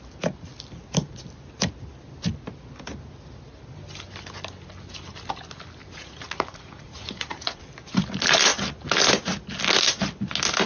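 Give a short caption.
Thick orange slime being poked, pressed and stretched by hand.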